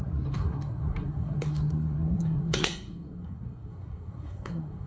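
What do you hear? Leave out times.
Light clicks and crinkles of small foil-wrapped Easter eggs being handled and set down on a rug.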